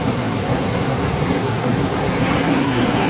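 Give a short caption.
Typhoon-swell surf breaking and washing over the shallows, a steady rushing noise.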